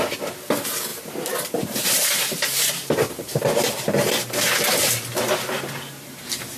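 Paper wrapping and cardboard packing rustling and crinkling as it is handled and pulled out of a box, in irregular crackles that die down near the end.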